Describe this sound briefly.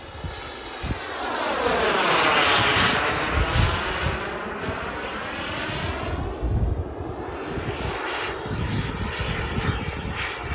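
Single Jetsmunt 250 turbine of an RC model F-22 Raptor jet making two fast passes. The turbine whooshes louder as it approaches.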